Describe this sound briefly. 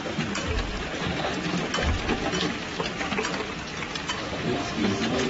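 Rain falling, heard as a steady crackle of scattered, irregular taps and drips.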